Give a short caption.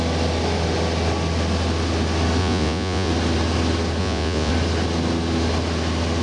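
Cessna 172 Skyhawk's four-cylinder piston engine droning steadily in flight, heard from inside the cabin.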